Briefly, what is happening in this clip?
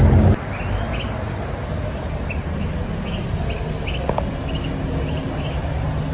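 Ducklings peeping: short high peeps, scattered and irregular, a few gliding down in pitch.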